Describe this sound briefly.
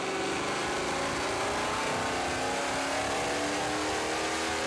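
Supercharged Mercedes-Benz E63 AMG's M156 6.2-litre V8 making a full-throttle run on a chassis dyno.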